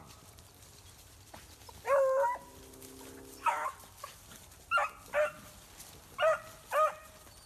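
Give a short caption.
Pack of beagles baying on a rabbit's trail: a string of short barks and longer drawn-out bawls from several hounds, sometimes overlapping.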